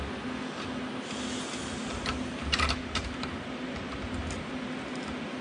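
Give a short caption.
Metal parts of a copier drum unit being handled during disassembly.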